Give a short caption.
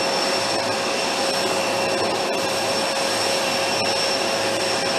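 Steady jet-turbine whine from the parked Air Force One, a Boeing VC-25A (747), a constant hiss with several fixed high tones held throughout.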